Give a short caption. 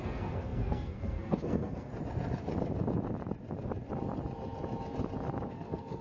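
Passenger train coaches running along the track: a steady rumble of wheels on rails, with occasional clicks and knocks.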